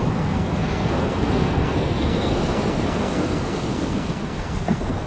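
Ocean surf breaking and washing in over a shore of rounded boulders, a steady rushing, with wind buffeting the microphone.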